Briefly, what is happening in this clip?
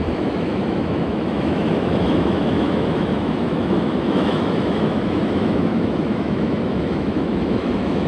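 Rough surf breaking over rocks: a continuous rush of sea water.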